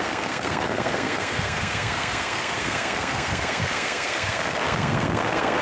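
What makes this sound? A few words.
rain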